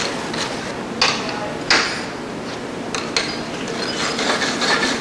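Hand wire brush scrubbed back and forth over the face and edge of a metal welding coupon to clean it before welding: a steady scrubbing with a few sharp clicks, cutting off at the end.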